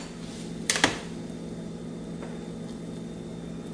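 Pot of water with tomatoes boiling gently on a glass cooktop: a steady low hum, with two quick knocks about a second in.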